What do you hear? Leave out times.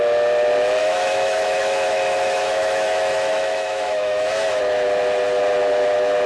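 Steam whistle of a Durango & Silverton K-36 narrow-gauge steam locomotive, No. 481, sounding three long blasts, each a chord of several notes that sags slightly in pitch as it cuts off.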